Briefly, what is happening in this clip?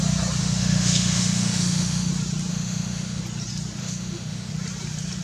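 A steady low engine drone under a constant outdoor hiss.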